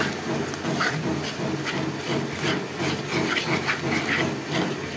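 Masala paste of ground spices, ginger and garlic sizzling as it fries in a kadai, with a spatula scraping and stirring it against the pan in short, irregular strokes: the masala being browned before the chicken goes in.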